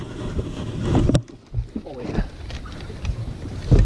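Wind buffeting the microphone, with rustling and knocks as a landing net is grabbed on a bass boat deck, and a heavy low thump about four seconds in.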